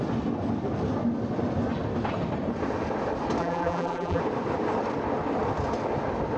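Moving LHB passenger coaches of the Hussain Sagar Express heard from an open coach doorway: a steady loud rumble and clatter of wheels running on the rails.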